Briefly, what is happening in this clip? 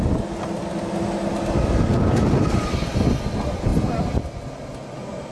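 Wind buffeting the microphone over the low rumble of an electric golf cart rolling along a paved path; the cart's electric drive makes little sound of its own.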